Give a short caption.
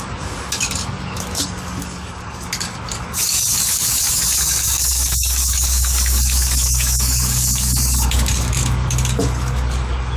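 Aerosol spray-paint cans spraying in two long hisses.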